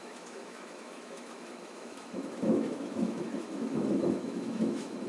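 Steady rain falling, then a loud rolling rumble of thunder sets in about halfway through and keeps surging in waves over the rain.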